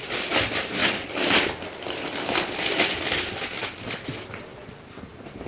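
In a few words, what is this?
paper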